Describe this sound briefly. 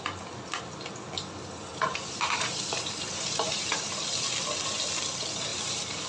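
Chopped red onion frying in hot oil in a nonstick wok.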